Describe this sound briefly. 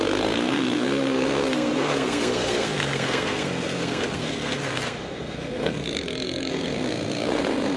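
Off-road motorcycle engine heard close up from on the bike, revving up and down again and again as the throttle is opened and closed over the track.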